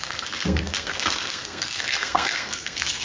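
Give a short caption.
Close-miked crackling and rustling with many small clicks.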